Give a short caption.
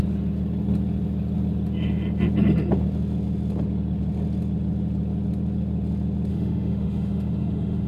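1992 Jeep Cherokee XJ's 4.0-litre inline-six idling steadily at one pitch, heard inside the cab through a 2.5-inch straight pipe from the catalytic converter back, with no muffler.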